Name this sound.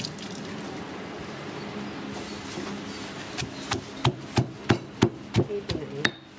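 mortar and pestle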